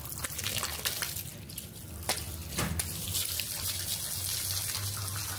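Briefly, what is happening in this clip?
Jet of water spraying onto a soaked rug, a steady hiss that breaks off briefly several times, with a low steady hum underneath.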